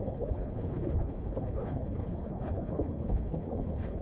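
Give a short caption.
Wind and handling rumble on a body-worn camera's microphone while walking, with scattered clicks and scuffs.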